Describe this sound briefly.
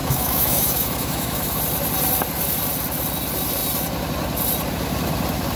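Homemade bandsaw mill running steadily while its blade cuts along a teak log, the cutting hiss swelling and fading as the log is fed through.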